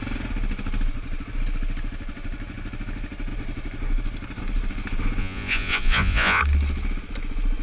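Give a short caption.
Suzuki LT-Z400 quad's single-cylinder four-stroke engine running at varying throttle while riding a trail.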